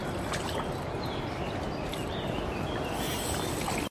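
Steady rush of flowing river water with a few short, high chirps, cut off abruptly to dead silence near the end.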